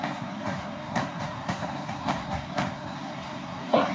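Marker writing on a whiteboard: a run of short scratchy strokes, a few a second, with a louder knock near the end.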